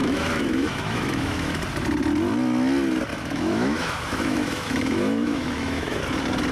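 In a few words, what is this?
motorcycle engine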